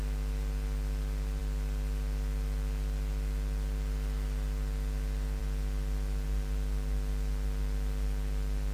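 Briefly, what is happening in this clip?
Steady electrical mains hum, a low buzz with a stack of higher overtones, over a faint hiss.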